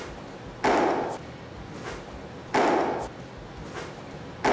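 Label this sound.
thud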